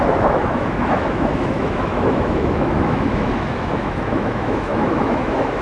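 Kawasaki T-4 jet trainer's twin turbofan engines heard from a distance as a steady, low rumbling roar during a smoke-trailing pass.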